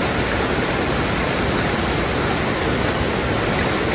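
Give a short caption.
Steady, even rush of water pouring over a wide, low rock-ledge waterfall.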